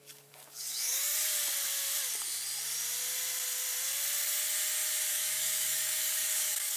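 Power drill with a 3/8-inch bit grinding against brick. It runs for a moment and stops, then spins up again with a rising whine, runs steadily, and winds down near the end. The bit is dull and the wrong kind for brick, so it is not cutting through.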